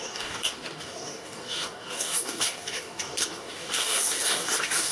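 A person eating rice, fried fish and egg with the fingers: wet chewing and lip-smacking in short irregular bursts, with a sharp click about half a second in and a denser run of smacks about four seconds in.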